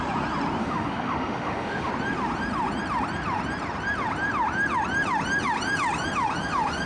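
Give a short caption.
Emergency-vehicle sirens on a fast yelp.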